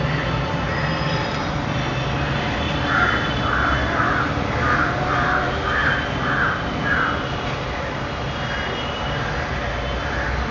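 Steady low background rumble, with a run of about ten short squeaks, roughly two a second, in the middle.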